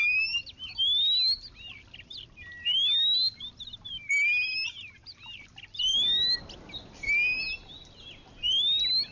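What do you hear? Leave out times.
Female oriental magpie-robin (kacer) calling.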